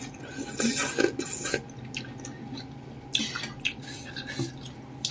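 Close-up eating sounds from a mouthful of meatball soup with noodles and greens: wet slurping as a leaf is sucked in off a spoon, then chewing, in several short bursts. A spoon dips into the broth about three seconds in.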